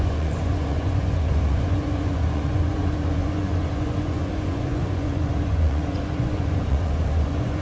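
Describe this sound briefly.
Komatsu PC130F-7 hydraulic excavator's diesel engine running steadily while the arm and bucket work.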